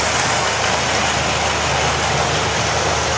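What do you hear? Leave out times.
Electric model trains running round the layout's tracks: a steady, unbroken whir and rumble of small motors and wheels on the rails.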